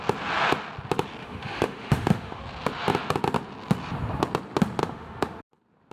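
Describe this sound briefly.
Fireworks display.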